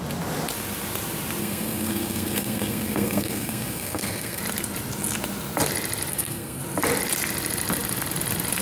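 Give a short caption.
Knocks, clicks and scrapes as a small metal fuel burner is handled and lit under a miniature steam engine's boiler.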